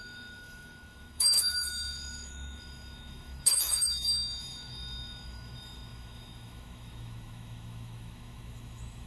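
A small hand-held bell struck twice, about two seconds apart. Each strike gives a clear ring that fades over a few seconds, and the ring of a stroke just before is still dying away at the start.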